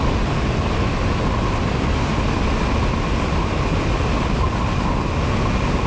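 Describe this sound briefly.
Radio-controlled model airplane in flight, heard from its onboard camera: a steady rush of wind over the camera with a constant motor whine underneath.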